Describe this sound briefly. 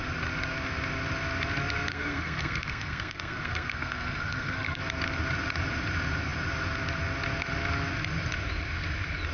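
Yamaha YZ125 two-stroke single-cylinder engine pulling hard through the gears, its note rising in repeated pulls over a loud rush of wind on the helmet camera.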